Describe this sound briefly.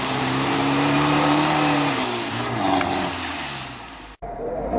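Lada Niva's engine revving up and down under load as it pushes through a deep, water-filled mud rut.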